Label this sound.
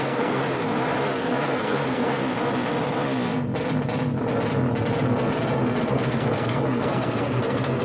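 motorcycle engine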